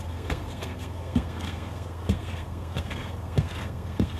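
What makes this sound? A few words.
digging stick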